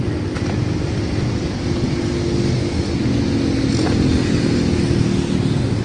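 Diesel engine of a tracked excavator running steadily, with a low, even drone and a couple of faint ticks.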